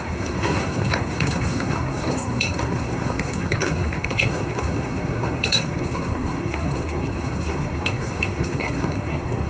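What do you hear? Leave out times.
Cat eating salmon pieces off a ceramic plate: irregular small clinks of teeth against the plate amid soft chewing.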